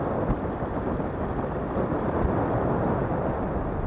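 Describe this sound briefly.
A vehicle driving: a steady, loud rumble of road and wind noise with no clear engine note, swelling and easing slightly.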